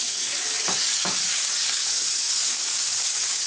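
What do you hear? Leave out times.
Pounded rib steak searing in a very hot frying pan with olive oil: a steady sizzle.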